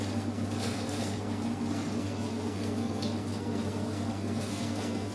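Steady low machine hum of kitchen equipment, with a few faint crinkles of a plastic bag as almonds are picked out by hand.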